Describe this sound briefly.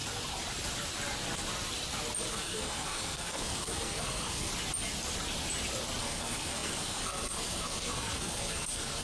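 Steady trickle and splash of water running down a small stone garden cascade.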